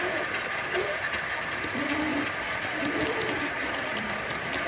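Model train running along the layout track close by, a steady rolling, whirring noise with faint wavering tones underneath.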